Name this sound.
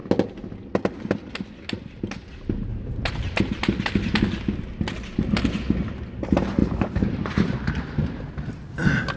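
gunfire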